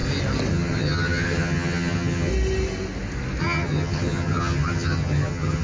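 Car cabin noise while driving: a steady low rumble of engine and road, with short snatches of voices about three and a half and four and a half seconds in.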